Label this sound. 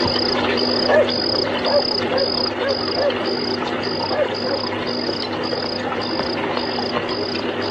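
cricket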